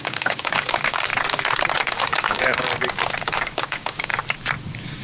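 Small crowd clapping, dying away about four seconds in, with papers rustling at the podium microphone.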